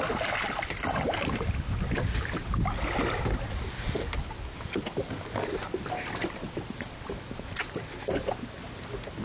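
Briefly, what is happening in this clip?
Irregular knocks and clicks of handling aboard a small fishing boat over a steady haze of wind and water noise.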